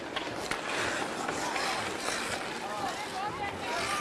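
Ice-skate blades scraping and gliding on rink ice, with two sharp knocks in the first second, over a background of many distant voices.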